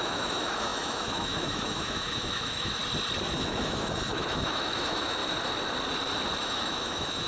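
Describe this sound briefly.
Electric mountainboard rolling and carving on asphalt, heard from a camera mounted on the board: a steady rush of wind and tyre noise, with a thin, steady high whine.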